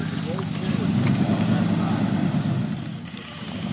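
Pickup truck engine running under load as it strains to drag a felled oak trunk, easing off near the end.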